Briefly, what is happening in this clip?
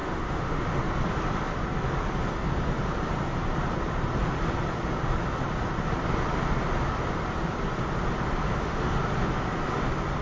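Steady road noise inside a car cruising at about 60 mph: a low rumble of tyres and engine that holds an even level throughout.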